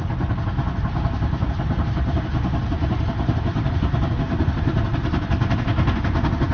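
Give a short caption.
Double-headed steam locomotives, GWR 2800-class 2-8-0 no. 2807 and Modified Hall 7903, working a passenger train, growing steadily louder as the train draws near.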